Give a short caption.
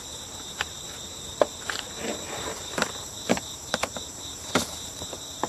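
Plastic clicks and snaps at irregular intervals as a screwdriver pries the door-latch bezel out of a car's interior door trim panel. Under them runs a steady, high insect chirring.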